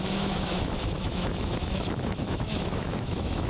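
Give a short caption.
Quadcopter drone's motors and propellers whirring.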